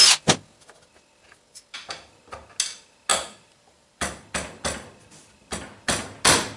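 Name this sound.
drill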